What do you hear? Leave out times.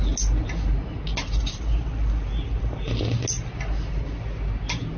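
High-voltage arc from a flyback transformer driven by a ZVS driver, drawn out with a screwdriver: irregular sharp snaps and crackles.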